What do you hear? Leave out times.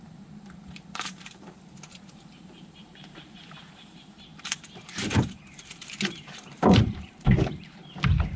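Knocks and thumps on an aluminium jon boat as a caught bass is put away and someone steps across the deck.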